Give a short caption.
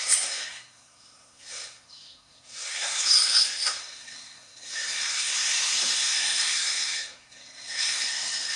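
The electric drive motors and gearboxes of an RC-converted Bruder CAT D11 model bulldozer whine as it drives and pushes into a sand pile. The whine stops and starts again several times.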